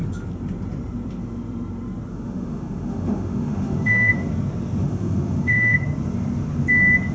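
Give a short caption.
Otis elevator car rising with a steady low hum.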